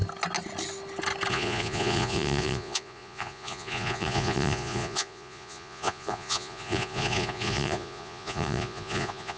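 Knife slicing through thick manila rope on a wooden board, played back sped up eight times: fast, irregular scraping and rasping of rope fibres with many sharp clicks and knocks, over a faint steady tone.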